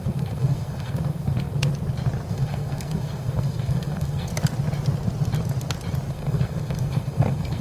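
Wood fire crackling: a steady low rumble of flames with scattered, irregular sharp pops and snaps.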